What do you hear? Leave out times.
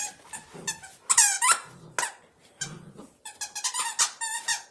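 Golden retriever puppy and adult golden retriever playing tug over a plush toy.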